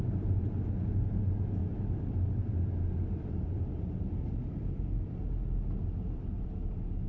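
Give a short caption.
Caterpillar wheel loader's diesel engine running steadily under load as it lifts large logs off a logging truck with its log fork.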